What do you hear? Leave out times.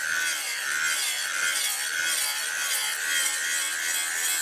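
Electric angle grinder with an abrasive disc grinding the steel blade of a billhook, a steady high rasping whine.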